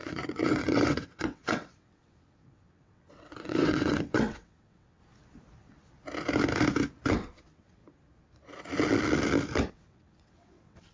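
Carving gouge slicing facets into the tulip tree wood of a hand-carved bowl: about five cuts a few seconds apart, each a scraping slice of about a second that ends in a sharp click.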